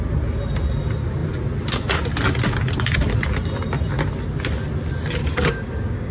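Plastic bag crinkling and crackling as it is torn open and handled, with a cluster of sharp, irregular crackles from about one and a half seconds in that stops near the end.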